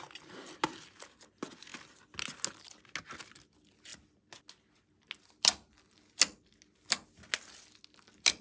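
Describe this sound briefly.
Hands kneading, pressing and stretching glossy slime, making irregular sticky pops and crackles with a faint hum underneath.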